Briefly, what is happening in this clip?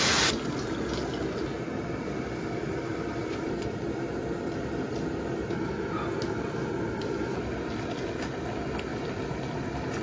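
Tomatoes, garlic sprouts and egg frying in hot oil in a wok.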